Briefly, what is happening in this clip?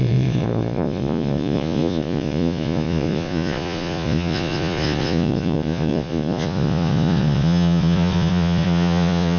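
Classic cars' engines running as they pull away at low speed.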